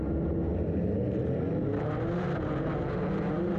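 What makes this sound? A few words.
race car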